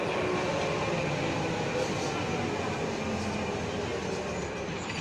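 Ikarus 280.26 articulated bus driving, its diesel engine and running gear droning steadily, heard from inside the passenger cabin. The drone eases a little near the end.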